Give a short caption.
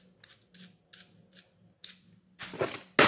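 Carrots being peeled with a hand vegetable peeler.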